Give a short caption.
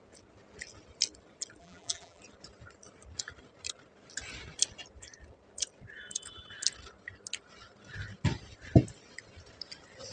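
Eating with the hand from a plate: scattered wet chewing and lip-smacking clicks.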